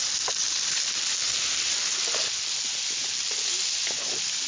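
Cubed potatoes, onions and broccoli rabe sizzling steadily in a hot iron pan over wood embers, with water just splashed in to help the cooking.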